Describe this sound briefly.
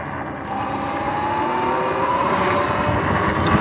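Sur-Ron X electric dirt bike riding along a paved path.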